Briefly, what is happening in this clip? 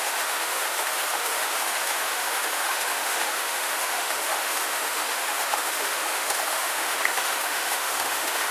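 Steady rain falling: an even hiss with many scattered sharp ticks of individual drops striking.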